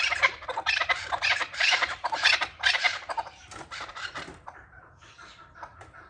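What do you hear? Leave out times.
Chukar partridges calling.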